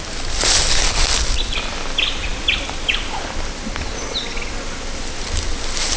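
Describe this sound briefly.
Bush ambience: a few short bird chirps.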